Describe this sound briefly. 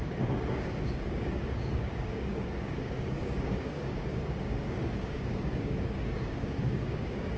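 Train running at speed through a tunnel, heard from inside the passenger carriage: a steady, unbroken noise of wheels on rail and air, strongest in the low range.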